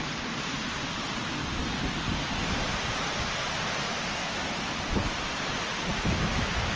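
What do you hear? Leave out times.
Waterfall and its fast whitewater rushing loud and steady, heard up close.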